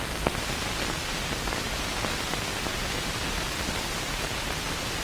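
Steady hiss of recording noise with no tones in it, and one faint click about half a second in.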